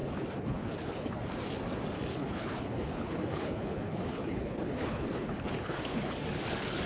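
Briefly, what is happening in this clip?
Ocean surf breaking and foamy wash running up the sand, with steady wind buffeting the microphone.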